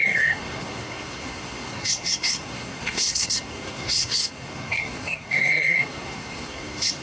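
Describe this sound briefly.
A Philippine bulbul calling over and over, really noisy.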